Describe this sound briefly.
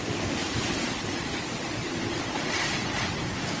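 Typhoon wind and heavy rain lashing trees: a dense, steady rushing noise.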